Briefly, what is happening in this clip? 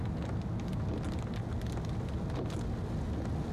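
Heavy downpour falling steadily.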